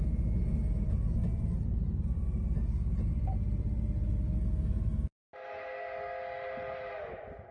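A narrow-gauge rail speeder under way, a steady low rumble from its engine and wheels on the track. After a sudden cut, a steam locomotive whistle sounds one long chord-like blast of about two seconds, which then fades.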